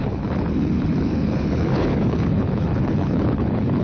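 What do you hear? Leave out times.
Baby Ace light airplane in flight: its engine drones steadily under heavy wind rushing over the open cockpit and the microphone.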